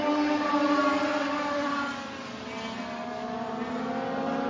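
A pack of Legends race cars, each powered by a Yamaha 1250 cc motorcycle engine, racing past at full throttle, several engine notes overlapping. The pitches slide down and the sound eases a couple of seconds in, then the engines climb back up as the cars come off the turn.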